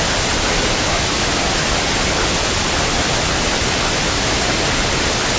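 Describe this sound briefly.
Steady, unchanging pink noise, an even hiss across all pitches: the masking noise of a subliminal affirmation recording, with any affirmations buried too low to be heard as words.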